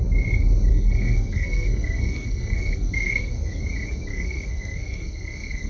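Crickets chirping in a steady run of quick, high chirps, as night ambience. Under them a low rumble fades away.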